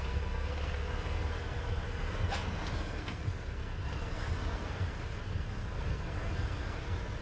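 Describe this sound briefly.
Heavy off-road truck engine running steadily under load while an overturned trial truck is pulled back onto its wheels.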